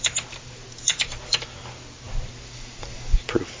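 Computer keyboard keystrokes and mouse clicks, a scatter of short sharp clicks, some in quick pairs, with a couple of dull low knocks in the second half.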